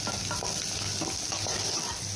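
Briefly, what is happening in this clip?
Oil sizzling in a frying pan while a wooden spatula stirs and mixes fried egg, onion and green chilli. Irregular scrapes and taps of the spatula against the pan run over a steady hiss.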